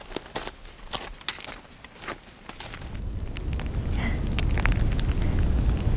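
Trekking-pole tips and boots clicking and knocking on loose scree rock in a steep climb, in scattered irregular strikes. From about halfway a low rumble of wind on the microphone builds up and covers them.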